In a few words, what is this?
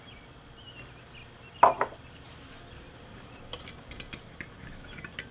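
spoon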